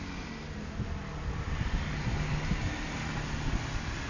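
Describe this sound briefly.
Strong wind buffeting the microphone: a continuous low rumble with irregular gusty thumps, over a faint steady low hum.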